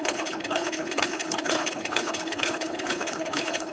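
Sewing machine stitching a patch onto denim: a steady motor hum with rapid, even needle clicks.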